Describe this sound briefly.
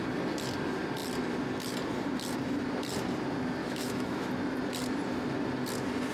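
Screwdriver turning the screw of a hose clamp to tighten it on a new intercooler hose.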